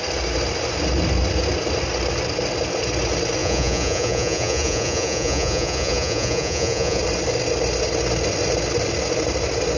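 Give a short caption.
Water boiling in a steamer pot under steaming rice cakes: a steady rumble and light rattle.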